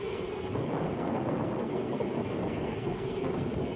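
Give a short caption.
Fishing boat's engine idling steadily, a constant hum with one held tone.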